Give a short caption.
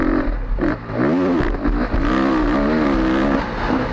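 Dirt bike engine heard from on the bike as it is ridden on a motocross track, revving hard and backing off again and again. The pitch climbs through each burst of throttle and drops in the short lulls between them.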